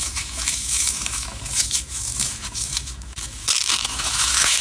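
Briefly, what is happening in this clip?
Dry, unsoaked floral foam crushed and crumbled by hand.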